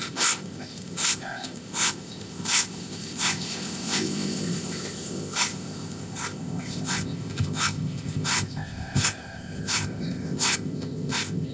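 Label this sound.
saw file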